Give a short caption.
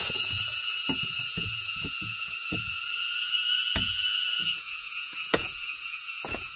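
Irregular knocks and thuds of wood being handled, over a steady high ringing drone.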